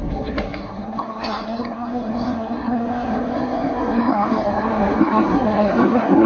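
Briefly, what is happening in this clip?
Vamoose Mammoth dual-hub-motor fat-tire e-bike under way on pavement.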